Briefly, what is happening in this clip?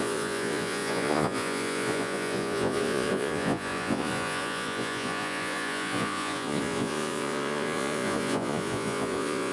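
Small petrol engine on an electrofishing boat running steadily, its pitch stepping up and down a few times.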